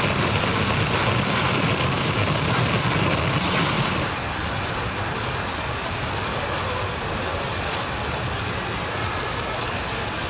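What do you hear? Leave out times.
AM radio static and buzzing interference, caused by flickering fluorescent lamps with glow starters and played through speakers.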